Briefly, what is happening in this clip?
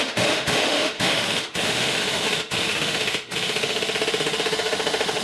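Impact wrench hammering on the control arm bolts in a series of bursts, with two longer runs, the last winding down with a falling whine.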